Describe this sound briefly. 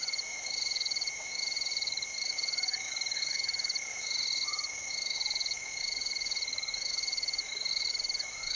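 Night chorus of frogs and insects at the water.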